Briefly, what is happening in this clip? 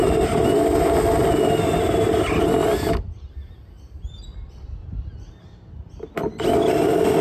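Makita cordless drill with a step drill bit boring through a hollow PVC fence post.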